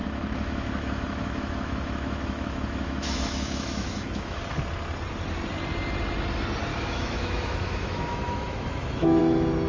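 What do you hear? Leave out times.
Red double-decker bus standing at a stop with a steady low engine rumble.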